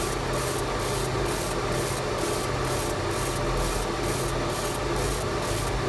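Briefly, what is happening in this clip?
Fiber laser marking machine engraving a photo into stainless steel.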